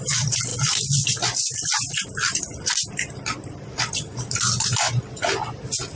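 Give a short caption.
Close-up chewing of raw beef and fresh vegetables: a fast, irregular run of short mouth clicks and crackles.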